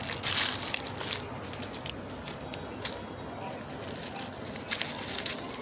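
Plastic wrappers and dry leaves crinkling and rustling as a hand pulls litter out of leaf-strewn soil, with scattered small crackles; loudest in the first second and again about five seconds in.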